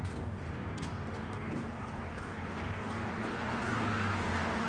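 Residential street traffic: a vehicle's low engine hum and tyre noise, growing louder toward the end.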